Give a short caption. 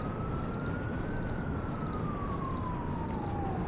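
Emergency vehicle siren wailing.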